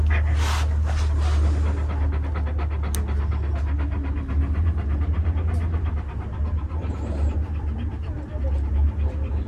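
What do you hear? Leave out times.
A young Kangal shepherd dog panting close by, over a steady low hum.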